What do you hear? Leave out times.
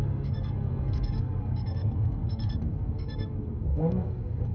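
Mercedes-AMG C43 (W205) twin-turbo V6 heard from inside the cabin through an aftermarket valved exhaust with its valves open.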